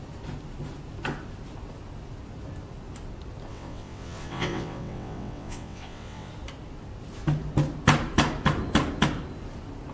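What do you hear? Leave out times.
Scattered sharp clicks and knocks of hands working the metal screen clamps, knobs and aluminium frame of a manual screen printing press.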